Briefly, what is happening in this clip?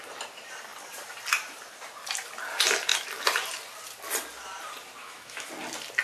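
Close-up eating sounds: wet chewing and lip-smacking clicks from a person eating grilled chicken by hand.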